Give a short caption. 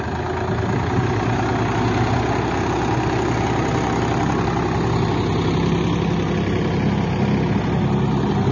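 Sonalika 50-horsepower tractor's diesel engine running steadily under load as it drives a seven-foot double-blade rotavator through the soil.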